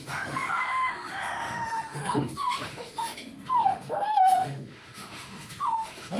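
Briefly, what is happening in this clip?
A run of high-pitched animal calls: short sliding whines and yelps.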